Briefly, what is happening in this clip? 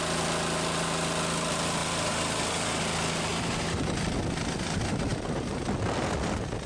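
Predator single-cylinder gasoline engine running under load, belt-driving a large squirrel-cage blower fan that rushes air; the engine is too small for the fan and labours.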